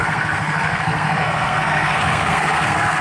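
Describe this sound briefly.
Nissan turbo diesel engine of a 125 kVA generator set running steadily, a continuous loud hum with a hiss on top.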